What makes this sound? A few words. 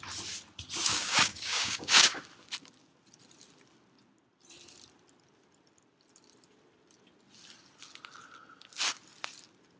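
tinder bundle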